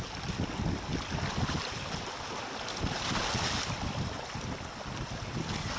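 Wind buffeting the microphone over the rush and splash of water along the hulls of a Hobie Adventure Island sailing kayak under sail, with a louder hiss of spray about three and a half seconds in.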